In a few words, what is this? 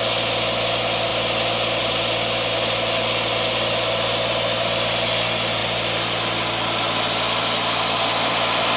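diesel engine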